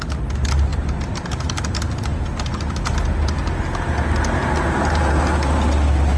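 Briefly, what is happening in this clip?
Typing on a compact Logitech keyboard: quick, irregular plastic key clicks over a low outdoor rumble.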